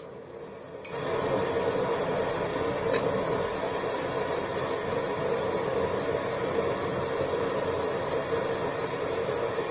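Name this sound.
gas burner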